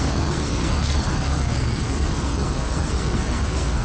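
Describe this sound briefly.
Steady outdoor background noise: a low rumble under an even hiss.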